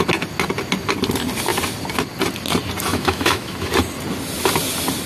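Screwdriver tightening the wire terminal screws on the back of a plastic wall switch-and-socket plate: irregular small clicks and scrapes of the tip in the screw heads.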